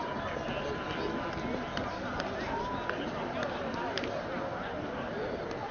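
Indistinct chatter of several voices of players and onlookers around a softball field, with no clear words and a few sharp clicks in the middle. A faint steady high tone sounds for about the first two seconds.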